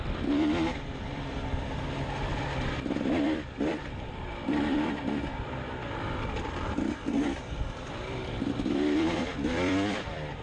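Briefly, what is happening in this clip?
Dirt bike engine ridden hard, revving up and falling back again and again as the throttle opens and closes, with repeated knocks and rattles as the bike crosses rough ground.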